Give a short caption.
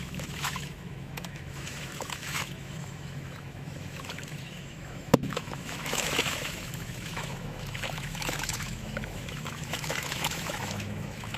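Hands sloshing and squelching wet cement slurry in a tub of water, squeezing and crumbling lumps of cement with irregular splashes.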